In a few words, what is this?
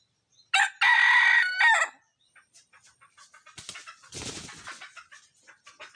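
rooster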